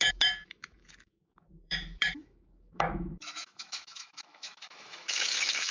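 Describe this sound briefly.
Close-miked kitchen sounds of food being handled and cooked.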